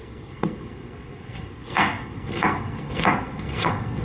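Large chef's knife chopping an onion on a white plastic cutting board: one light tap about half a second in, then four even knife strokes on the board in the last two seconds, about two-thirds of a second apart.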